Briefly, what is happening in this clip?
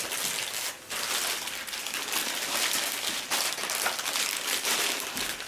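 Plastic packaging crinkling and rustling almost without pause as it is handled and pulled open.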